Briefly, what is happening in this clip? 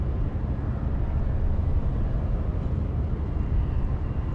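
Wind rumbling on the microphone by open water, with a faint steady engine hum in the background.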